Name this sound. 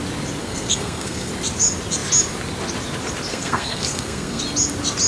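birds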